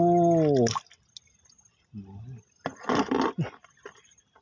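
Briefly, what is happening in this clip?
Hands splashing and scooping through shallow running water over gravel while picking up snails, in two bursts of splashing and clattering.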